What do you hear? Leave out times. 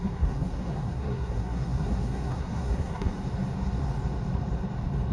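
ALn 668 diesel railcar running along the line.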